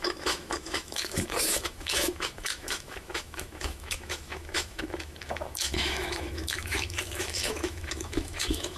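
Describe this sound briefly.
Close-up mouth sounds of someone chewing and crunching fried chicken and rice: many small wet clicks and crunches.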